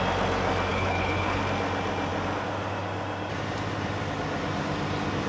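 Passenger river ferry's engine running steadily under way: a low, even hum with a steady rushing noise over it.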